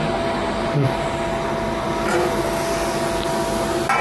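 Induction cooktop's cooling fan humming steadily with a faint whine. Three brief soft sounds break in: at the start, about a second in, and just past two seconds.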